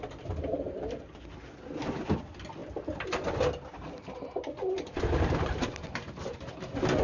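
Domestic pigeons cooing in a small loft, with a few sharp clicks and bursts of rustling, the loudest near the end.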